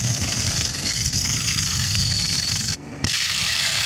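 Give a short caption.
Turning gouge cutting a spinning blank of spalted gumbo limbo on a wood lathe.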